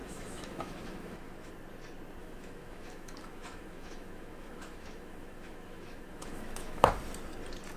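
Small metallic ticks and light scraping of a steel blade working around the bezel ring of a stainless steel watch case, clearing glued crystal residue, with one sharp metal click about six and a half seconds in.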